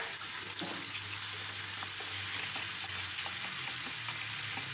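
Tomato and pea sauce sizzling in a frying pan on the stove: a steady hiss with scattered small pops and crackles.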